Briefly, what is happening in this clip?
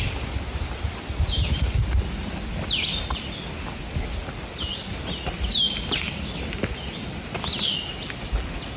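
A bird calling over and over.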